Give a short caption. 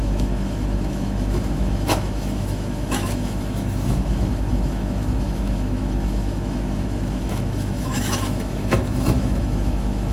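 Metal spatula scraping and clicking against a steel ice cream cold plate as frozen ice cream is pushed up into rolls, in scattered short strokes over a steady low machine hum.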